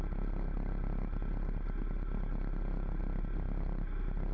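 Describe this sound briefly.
Motorboat engine pulling a water skier up out of the water.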